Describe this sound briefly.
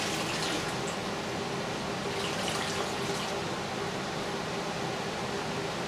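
Water pouring and splashing back into a plastic tub as a handful of soaked stone wool grow medium is squeezed out and worked by hand.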